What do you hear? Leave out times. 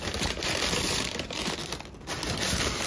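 Thin paper pastry wrapping crinkling and rustling as it is handled and opened by hand.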